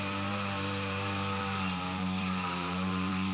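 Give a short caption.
Backpack brush cutter's small petrol engine running steadily at high speed while its trimmer head cuts lawn grass.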